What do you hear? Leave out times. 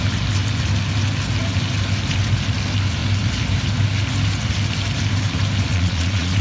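Two steaks frying with garlic cloves in hot fat in a skillet, sizzling steadily with fine crackles, over a steady low hum.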